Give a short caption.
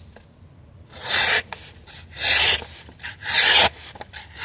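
The AUS-8 steel blade of a Boker Kalashnikov automatic folding knife slicing through a sheet of paper, a dry rasping hiss with each cut.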